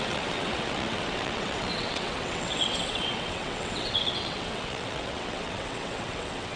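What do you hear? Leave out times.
Forest ambience: wind rustling through the leaves as a steady hiss.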